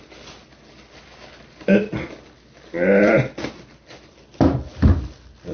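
Plastic bag crinkling as a vacuum floor nozzle is handled in it, with two sharp knocks close together near the end. Short wordless vocal sounds come about one and a half and two and a half seconds in.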